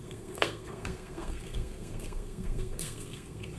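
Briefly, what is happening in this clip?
A person chewing and biting mouthfuls of puri and curry, a steady run of small mouth clicks and smacks.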